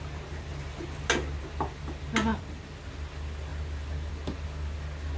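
Tableware clicking and knocking four times in a few seconds, the sounds of someone starting to eat, over a steady low hum.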